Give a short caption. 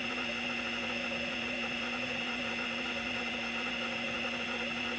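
Open Seagate ST-212 MFM hard drive running with its cover off: a steady spindle hum and high whine, under a rough continuous buzz from the stepper-driven head arm seeking back and forth during a random-seek test.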